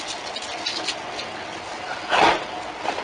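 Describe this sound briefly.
Knocks and light clatter from things being handled inside a wire animal cage.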